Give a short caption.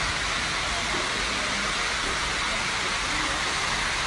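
Steady rushing of floodwater pouring down metro station escalators.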